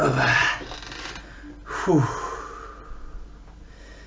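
A man making wordless vocal sounds: a groan about a second long at the start, then a short sound that falls steeply in pitch about two seconds in.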